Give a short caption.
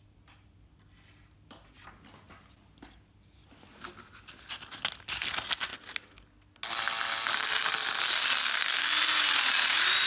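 Small wooden parts being handled and rubbed on a workbench.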